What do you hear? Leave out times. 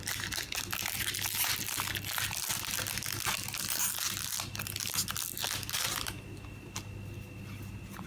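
A Magic.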